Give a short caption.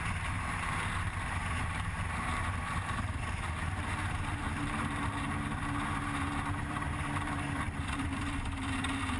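Motorcycle engine running steadily at road speed, with wind rushing over a bike-mounted camera.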